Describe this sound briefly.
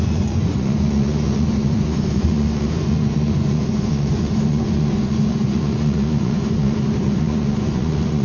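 ENC transit bus heard from inside while under way: a steady engine drone with road noise and a few faint high squeals.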